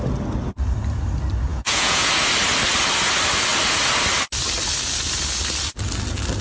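Loud, even hissing of steam from a foil pan heating over an open fire, starting about one and a half seconds in and lasting about four seconds, slightly weaker after a break partway. Before it, wind rumbling on the microphone between quick cuts.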